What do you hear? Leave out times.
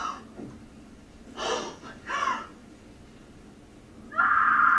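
A woman's panicked gasps and sharp breaths, three of them, from a TV episode playing.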